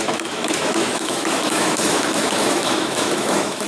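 Applause from members in a parliamentary chamber: a few sharp separate claps, then steady clapping that fades near the end.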